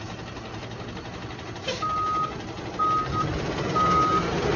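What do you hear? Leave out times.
Yard spotter truck's Cummins diesel engine running and revving up and down.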